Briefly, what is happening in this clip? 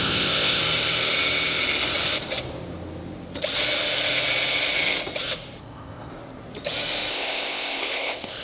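Cordless drill with a thin bit drilling pilot holes through an MDF strip into a bed rail for screws to thread into.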